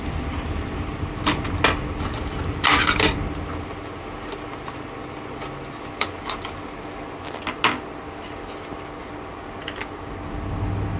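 Sharp handling clicks and taps, the loudest a quick cluster of three about three seconds in, as a USB flash drive is pulled from a TV board's USB port and laid on the desk; a few lighter taps follow as a remote control is picked up.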